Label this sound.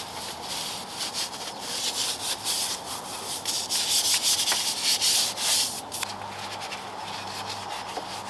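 scrubbing brush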